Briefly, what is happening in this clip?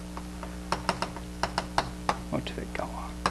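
Chalk writing on a blackboard: an irregular run of small taps and clicks as letters and an arrow are written, over a steady low hum.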